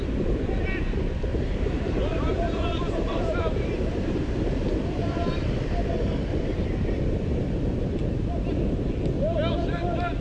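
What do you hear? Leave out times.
Wind buffeting a camera microphone, a steady low rumble.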